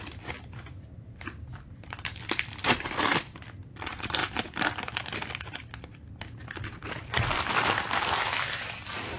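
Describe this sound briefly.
Pink foil wrappers of Panini Mosaic basketball card packs crinkling and tearing in repeated bursts as the packs are ripped open and handled.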